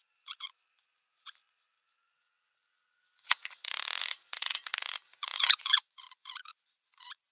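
Sealant being squeezed from a tube along a seal: short squeaky squelches, with a louder hissing stretch about three and a half to five and a half seconds in.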